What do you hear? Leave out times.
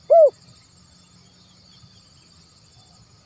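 Spotted dove cooing.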